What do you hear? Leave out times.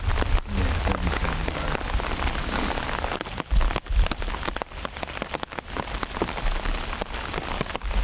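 Steady rain falling on the camo umbrella fabric overhead, with many close, sharp drop hits.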